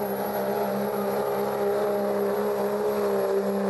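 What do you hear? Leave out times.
Dodge Ram Cummins turbo-diesel pickup at full throttle under heavy load pulling a weight sled, with a high steady turbo whistle over the engine.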